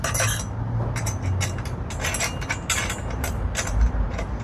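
Light, irregular metallic clicks and rattles of small metal parts being handled and fitted, with a dull knock about four seconds in.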